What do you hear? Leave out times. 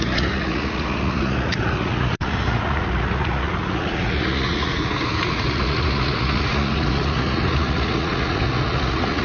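Steady wind noise buffeting the microphone, deep and fluttering.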